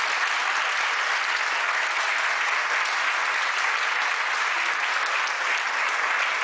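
Audience applauding steadily after a percussion ensemble finishes a piece.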